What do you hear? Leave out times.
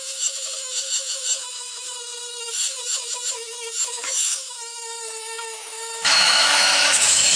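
Cordless angle grinder grinding off old body filler on a steel bus panel, its whine wavering under load.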